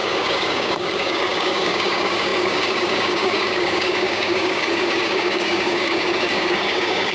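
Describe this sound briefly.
Electric kitchen vegetable chopper running steadily under load, its motor whirring as it cuts vegetables into small pieces for drying.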